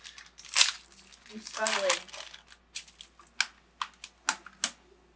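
A plastic snack bag of pork rinds torn open with a short rip about half a second in, then crinkled and handled with a run of sharp crackles.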